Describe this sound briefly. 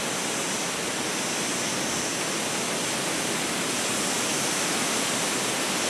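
Steady wind ambience: an even rushing hiss with no gusts or breaks.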